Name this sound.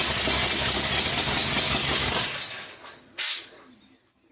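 car engine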